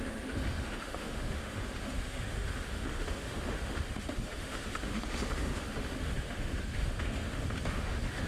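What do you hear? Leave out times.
Wind buffeting the mountain biker's camera microphone with a steady low rumble, over knobby tyres rolling on a dirt trail and scattered clicks and rattles from the bike.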